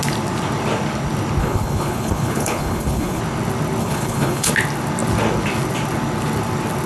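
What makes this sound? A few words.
boiling broth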